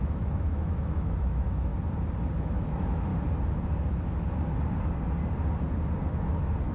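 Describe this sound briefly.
Tilting InterCity train running through a tunnel, heard from the driver's cab: a steady, deep rumble of wheels and air enclosed by the tunnel walls.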